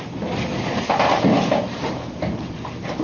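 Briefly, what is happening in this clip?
Classroom clatter and shuffling as students pack up: scattered knocks and rustles of bags, desks and objects being moved.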